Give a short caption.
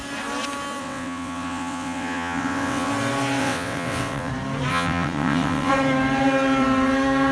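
Snowmobile engines revving hard.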